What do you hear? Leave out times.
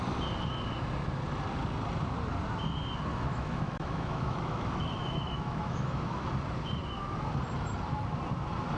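Motorcycle engine running at low speed in slow, dense traffic.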